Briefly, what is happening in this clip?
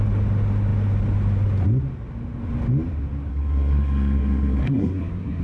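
A BMW S54 3.2-litre inline-six, heard from inside the cabin, pulling steadily at low to middle revs with a deep intake drone.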